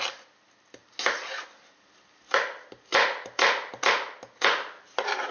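Chef's knife chopping raw apple into small cubes on a cutting board: a few slow cuts, then a quicker run of crisp cuts about two a second from about two and a half seconds in.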